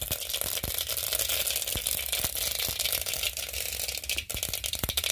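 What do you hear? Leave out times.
A few faint clicks and knocks.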